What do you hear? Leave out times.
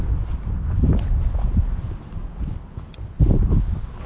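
Footsteps and rustling from walking through grass and scrub, with wind buffeting the camera microphone.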